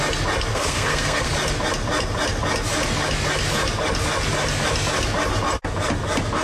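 Power hammer pounding a red-hot steel cleaver blank on its anvil, fast even blows several times a second over the steady hum of the machine's motor.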